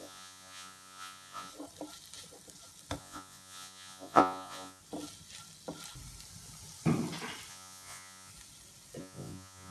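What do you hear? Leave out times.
Shredded chicken and onion masala frying in a nonstick pan, sizzling steadily while a spatula stirs and scrapes it through the pan. There are scattered scrapes and light clicks.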